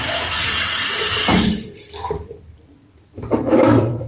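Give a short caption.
Bathroom tap running into the sink in stretches.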